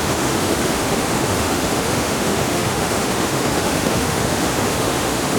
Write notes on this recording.
This area near the Best factory is a strange, surreal, empty landscape, covered in industrial coal waste, plants are beginning to re-establish. It is quiet and rather peaceful. Water black with coal dust gushes from rusty pipes. The sediment settles and the water, somewhat cleaner, flows into the larger pool. It seems relatively uncontaminated as many geese, duck and coots live here. Falcons fly around.